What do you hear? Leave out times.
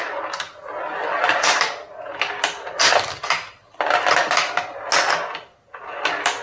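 A mechanical tabletop pinball machine of wood and cardboard being played: sharp plastic-and-wood clacks of the spring-loaded flippers and of the ball knocking off the obstacles, with the ball rattling across the playfield in irregular bursts.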